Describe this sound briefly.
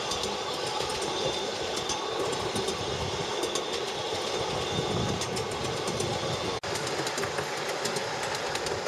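Ride-on miniature railway locomotive running along small-gauge track, a steady running noise with its wheels clicking over the rail joints.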